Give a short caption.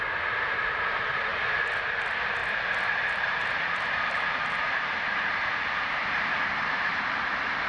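InterRegio passenger train passing.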